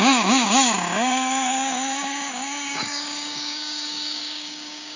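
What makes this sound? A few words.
RC car motor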